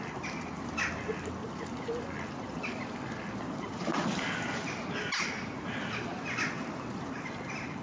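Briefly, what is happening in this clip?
Ducks and Canada geese calling in short scattered calls over a steady outdoor background.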